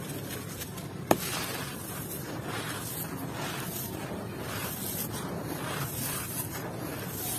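Hands crushing dried sand-and-cement discs and letting the crumbled sand and grit pour through the fingers: gritty crunching and a run of sandy swishes, with one sharp crack about a second in.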